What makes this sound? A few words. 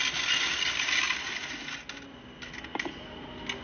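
coins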